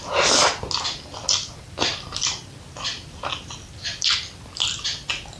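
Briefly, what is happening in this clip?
A person chewing a mouthful of rice and fish curry, with many short wet mouth clicks and lip smacks in an irregular run and a few louder smacks scattered through.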